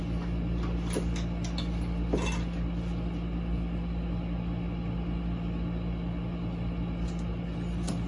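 Steady low electrical hum with a few faint clicks and knocks.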